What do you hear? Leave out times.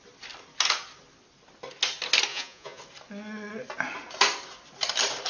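Metal tins of Prismacolor colored pencils clattering as they are handled and a tray of pencils is lifted out. The sound is irregular sharp metallic clanks with the pencils rattling inside.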